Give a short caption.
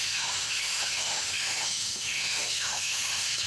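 Water buffalo being milked by hand.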